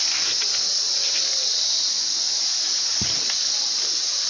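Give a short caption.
Steady, high-pitched chorus of insects, with a few brief rustles of maize leaves brushing close by.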